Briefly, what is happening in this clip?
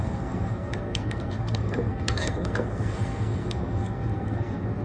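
Small metal spoons clicking and scraping lightly while jam is spooned into thumbprint cookies.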